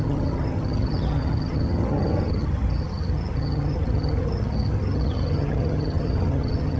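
Slow ambient drone with steady held tones and deep low notes that swell and fade every few seconds. Over it, insects chirp in a regular high-pitched pulse, a few times a second.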